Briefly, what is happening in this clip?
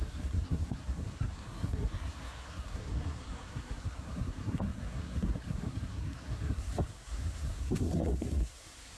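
Wind buffeting the microphone: a loud, uneven low rumble that rises and falls.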